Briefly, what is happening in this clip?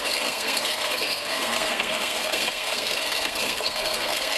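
Mighty Mill hammer-mill ore crusher, driven by a handheld electric drill, running hard while its hammers shred USB connectors. A dense metallic rattling and clattering runs over a steady motor tone.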